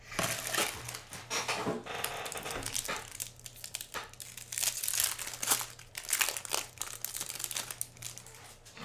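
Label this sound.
foil wrapper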